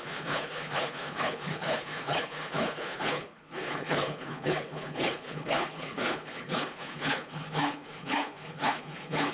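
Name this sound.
handsaw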